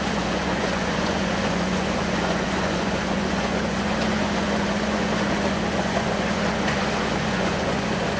On a sailing trip towards the old abandonned mining town, Grumant, polar foxes cross the landscape.
Longyearbyen, Svalbard and Jan Mayen, 10 September 2011, 15:30